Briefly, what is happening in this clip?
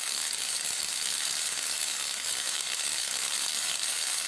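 Ruhmkorff induction coil running: a steady, dense crackle of high-voltage sparks tracking across the surface of an insulating block set in the spark gap, along with the sparking of the coil's vibrating interrupter.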